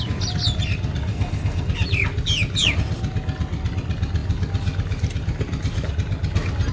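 Steady low rumble, with a bird chirping short falling notes twice: about a third of half a second in and again between one and a half and two and a half seconds in.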